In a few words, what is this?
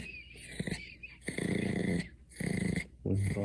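dog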